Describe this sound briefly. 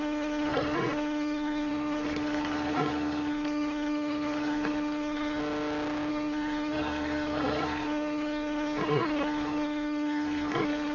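Electric motor and propeller of an FPV RC plane running at steady part throttle: a loud, constant droning hum of one pitch, heard through the plane's onboard audio.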